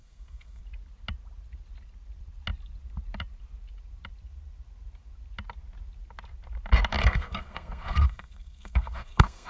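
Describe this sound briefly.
Wind rumbling on the microphone aboard a fishing kayak, with scattered clicks and knocks from the rod and gear against the hull.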